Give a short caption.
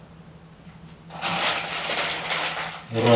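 Kitchen handling noises: dishes and utensils clattering, with many sharp knocks and clicks, and a man's low muttering now and then.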